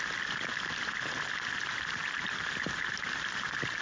Newmill Trout Fishery, Mouse Water, Lanark, UK - Waterway Ferrics Recording 002
Recorded in mono with an Aquarian Audio H2a hydrophone and a Sound Devices MixPre-3.